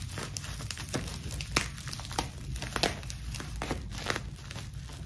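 Clear plastic wrapping crinkling and crackling in irregular bursts as it is unwrapped by hand from a small glass perfume bottle.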